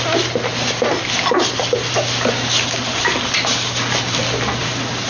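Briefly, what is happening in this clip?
One-week-old golden retriever puppies nursing, making many short, irregular squeaks and grunts, over a steady low hum.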